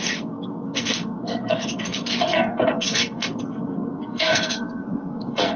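Metal tongs clinking and scraping against an air fryer basket while turning chicken wings: a string of irregular clicks, the two loudest a little past the middle.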